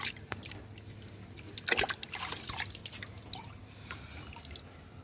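Hands swishing and rubbing a carrot in a metal basin of water: irregular splashes and trickles, the loudest about one and a half seconds in, then quieter trickling as the carrot is lifted out dripping.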